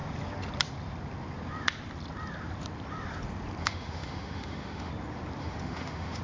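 Steady low rumble of wind on the microphone, with a few sharp isolated clicks scattered through it.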